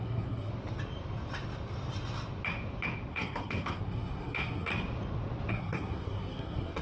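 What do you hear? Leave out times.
Sharp metallic clinks of a bricklayer's steel trowel tapping bricks into place on a wall.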